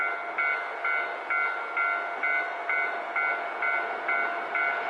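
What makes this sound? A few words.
crossing bell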